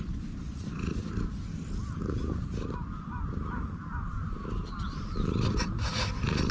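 Tabby cat purring steadily while being stroked, heard close up as a low rough rumble. A brief louder noise comes near the end.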